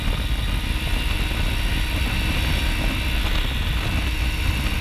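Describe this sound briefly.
Open-cockpit ultralight aircraft in cruise flight: the engine and propeller run steadily under heavy wind rush on the microphone.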